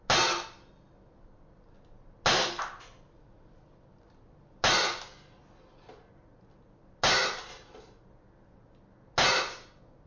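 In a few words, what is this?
air pistol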